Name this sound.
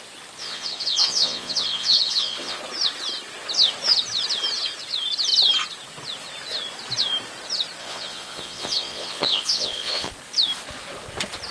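bird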